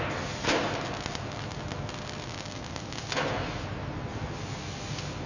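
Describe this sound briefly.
Factory floor noise: four sharp metal clanks that ring out.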